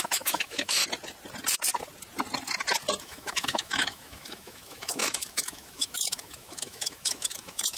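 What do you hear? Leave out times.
Workshop handling sounds: irregular light clicks, taps and knocks of tools and parts being picked up and set down, with no machine running.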